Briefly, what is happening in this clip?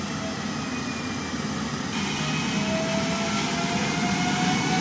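Electric multiple unit pulling through, its traction motors whining in several tones that rise steadily in pitch as it speeds up, over the rumble of wheels on rail.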